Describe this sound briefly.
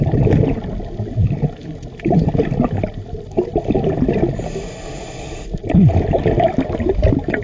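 Scuba diver breathing through a regulator underwater.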